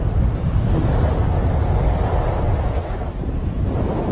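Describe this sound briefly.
Wind buffeting the camera microphone of a skier running down a groomed slope.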